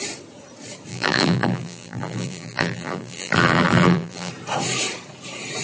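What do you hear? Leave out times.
Plywood star knobs handled on wood: irregular scraping and rubbing as they slide along a wooden rail, with short knocks as they are set down.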